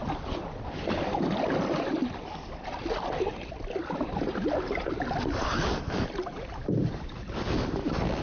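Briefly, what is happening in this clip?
Irregular knocks, bumps and handling noises aboard a small fishing boat.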